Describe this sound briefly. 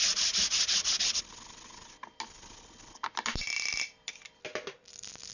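Hand sanding a carved wooden cutting board with a sanding sponge.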